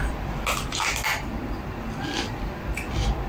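Crunching of a bite into a raw green bell pepper stuffed with cream cheese: three sharp crunches about half a second in, then a few softer crunches of chewing.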